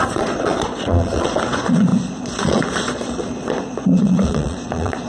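A notebook page being turned over and pressed flat by hand: paper rustling with scattered sharp clicks and taps.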